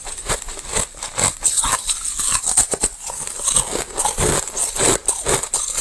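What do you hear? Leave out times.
Teeth biting into and chewing a disc of white frozen ice close to a microphone: a dense, continuous crunching and crackling of ice breaking.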